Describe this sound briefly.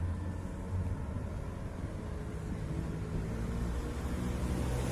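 Road traffic: a steady low rumble of engines.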